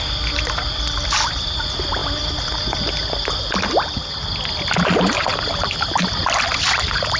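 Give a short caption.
Fish feeding at the surface of a pond.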